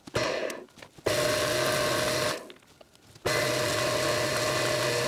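Small metal lathe running under its electric motor, driven by a 3D-printed TPU flat belt that has been dressed with belt wax. It is a steady hum with a whine, heard in four short stretches that start and stop abruptly.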